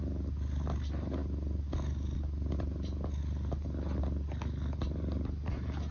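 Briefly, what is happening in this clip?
Tabby cat purring steadily.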